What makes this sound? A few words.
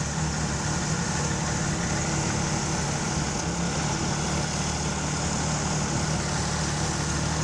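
car exhaust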